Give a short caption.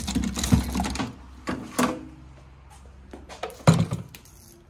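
Metal tools being rummaged through and handled: scattered clinks, clatters and knocks of tools in a steel tool-chest drawer and of an angle grinder being handled.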